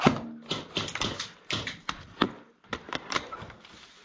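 A quick, irregular series of sharp clicks and knocks, some twenty in about four seconds, with a short pause near the middle.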